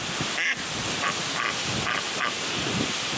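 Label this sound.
duck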